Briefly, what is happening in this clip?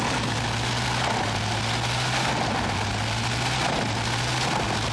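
Large truck-mounted wood chipper running under load as it chews up whole tree trunks fed in by a crane grapple: a loud, steady machine and engine drone with a regular pulsing throb.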